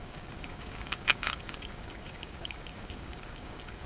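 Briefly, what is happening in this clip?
Richardson's ground squirrel chewing lettuce: faint, rapid crunching clicks.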